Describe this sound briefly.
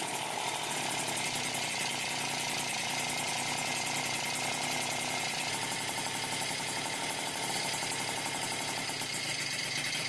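Freshly rebuilt 70cc Polini Corsa two-stroke Minarelli vertical scooter engine, a Yamaha Zuma prebug, running through a Yasuni R expansion-chamber exhaust at a fast idle while its Polini CP carburettor's idle is being set.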